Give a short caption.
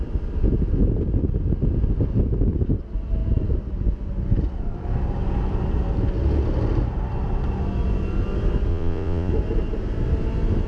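Mazda MX-5 race car engine heard from on board at racing speed, its pitch climbing in long pulls and dropping back at the gear changes and braking points, with wind buffeting the microphone.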